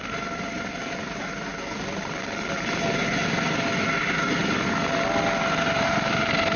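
Helicopter with a ducted fenestron tail rotor running at power, its turbine and rotors making a steady noise with a steady whine. It grows louder from about two and a half seconds in as the machine lifts off and tilts sharply.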